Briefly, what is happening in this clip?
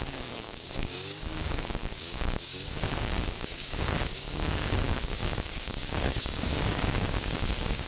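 Kawasaki TJ45 two-stroke brush cutter running at high revs while trimming grass, its pitch wavering as the load changes.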